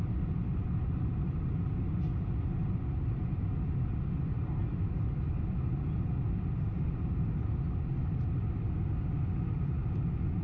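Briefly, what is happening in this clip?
Cabin noise of a Boeing 747-400 with GE CF6-80C2 engines, heard from a window seat over the wing on final approach and landing: a steady, loud low rumble of airflow and engines.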